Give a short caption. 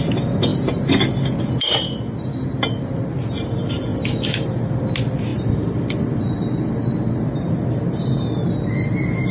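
Scattered metallic clinks and knocks as the finned cylinder head of a Yamaha RXS/RXK two-stroke motorcycle engine is worked loose and lifted off by hand.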